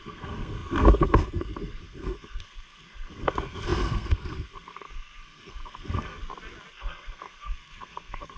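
Wind buffeting the microphone, with two strong gusts about half a second in and around three and a half seconds in, over short crunching footsteps on packed snow.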